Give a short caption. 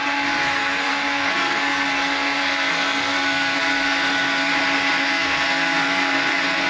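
Tilswall cordless electric screwdriver with a drill bit boring a pilot hole into a wooden 2x4: its small motor and gearbox make a steady whine.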